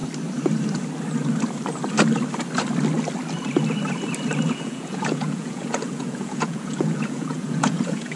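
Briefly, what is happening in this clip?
Native Manta Ray 12 Propel pedal-drive kayak under way on a river: a steady low hum with irregular clicks and knocks from the hull and pedal drive.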